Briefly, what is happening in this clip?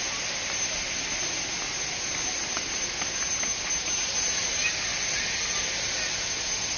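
Steady background hiss with a thin, high, unchanging tone running through it, and faint distant voices.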